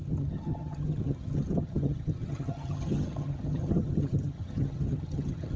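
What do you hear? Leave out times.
Wind buffeting the microphone in uneven gusts, over sea water lapping below.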